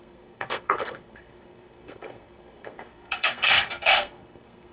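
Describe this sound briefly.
Kitchen knife chopping cooked banana flower on a plastic cutting board.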